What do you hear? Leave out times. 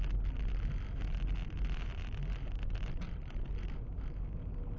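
Steady road and engine rumble of a moving car heard from inside the cabin through a dashboard camera's microphone, with wind hiss over it.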